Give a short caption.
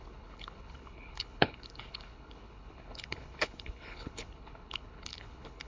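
Close-miked eating: a person biting and chewing braised pork, with scattered sharp wet clicks from the mouth.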